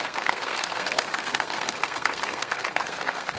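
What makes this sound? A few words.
applause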